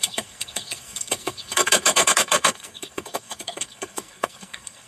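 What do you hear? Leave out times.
Wooden beaters of a bamboo gamelan windmill clattering against slotted bamboo tubes as the axle is turned by hand, in about eight short bursts of rapid knocks. Several bursts ring with a clear note.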